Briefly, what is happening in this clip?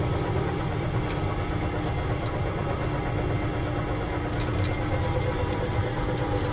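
The motor of a small amusement-ride tractor running steadily as it travels along its guide track.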